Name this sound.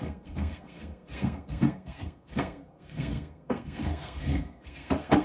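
scrubbing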